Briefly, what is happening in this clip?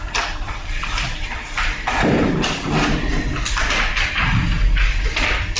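Irregular rustling and knocking of objects and papers being handled at a conference table.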